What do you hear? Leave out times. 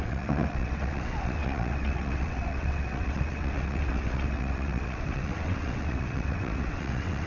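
Electric commuter train running along the line, heard from the driver's cab: a steady rumble of wheels on rail with a faint high steady whine.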